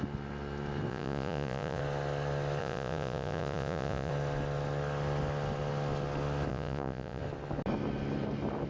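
5 hp Mercury outboard motor running at a steady speed, pushing the boat along at an even, unchanging pitch.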